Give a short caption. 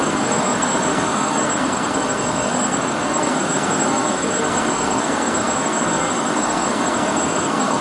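Steady whine of a Bixler 2 RC foam plane's electric motor and pusher propeller over rushing wind noise, picked up by the onboard camera at a constant throttle.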